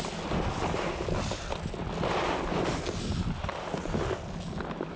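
Shelled corn scattered by hand onto dry dirt, followed by footsteps on the dirt, with wind on the microphone throughout.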